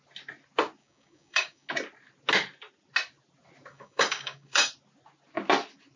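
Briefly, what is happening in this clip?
Sharp plastic clicks and snaps as the blue flip-up caps on the ink tanks of an Epson ET-3760 EcoTank printer are opened one after another.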